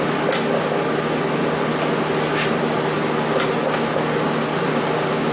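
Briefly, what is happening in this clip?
Steady mechanical hum of machine-shop equipment, with a few faint clicks as the mill table is moved under a dial test indicator.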